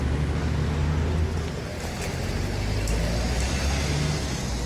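A motor vehicle engine running with a steady low rumble, over a noisy outdoor background. A few faint, thin ticks come from about two seconds in.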